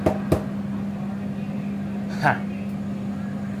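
A steady low kitchen hum, with two sharp knocks in the first half-second as a plastic squeeze bottle is handled and shaken over the pan.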